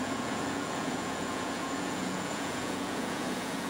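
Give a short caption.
Class 221 Voyager diesel-electric unit passing, its underfloor diesel engines running over the noise of the wheels on the rails.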